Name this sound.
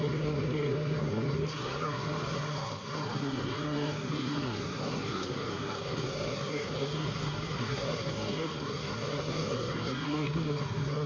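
thickness planer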